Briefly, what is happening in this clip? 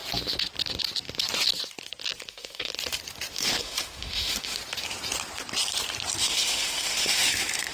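Irregular crunching and crinkling close to the microphone: footsteps on gravel and handling noise from the phone.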